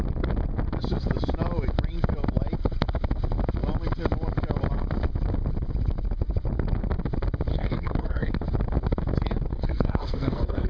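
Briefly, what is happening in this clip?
Loud, steady rumble of a car driving, heard from inside the cabin, with wind buffeting the microphone and many small clicks and knocks throughout.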